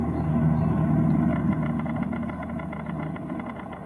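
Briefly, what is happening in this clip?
A UH-60 Black Hawk helicopter flying past: the steady drone of its main rotor and twin turboshaft engines.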